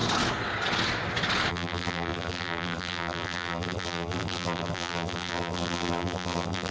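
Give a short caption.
Engine running steadily with a heavy low rumble.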